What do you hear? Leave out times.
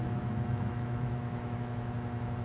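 A steady mechanical drone: a strong low hum with several steady higher tones, holding one pitch without rising or falling.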